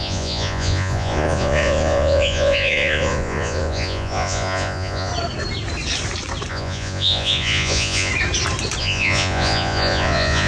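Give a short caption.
Birds chirping and calling, many short notes, some in quick runs that step down in pitch.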